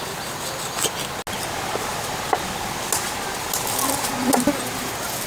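Kitchen knife chopping on a thick wooden chopping board: about six sharp knocks at uneven intervals, the loudest about four and a half seconds in.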